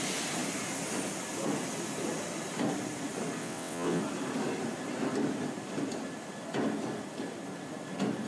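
Freight wagons rolling past, a steady rumble and hiss of steel wheels on rail, with sharp clacks a little over a second apart as wheelsets cross rail joints.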